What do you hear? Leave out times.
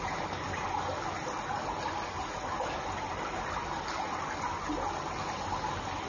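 A steady rushing sound like flowing water, with a few faint ticks scattered through it.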